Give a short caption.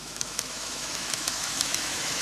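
N gauge model of a Keikyu New 1000 series electric train running past on TOMIX superelevated track: a hissing rattle of its wheels and motor on the rails with a run of sharp clicks.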